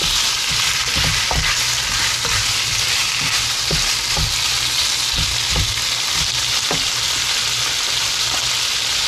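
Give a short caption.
Chicken gizzards sizzling as they sauté in a nonstick pan: a steady frying hiss, with irregular soft knocks and scrapes as a silicone spatula stirs them.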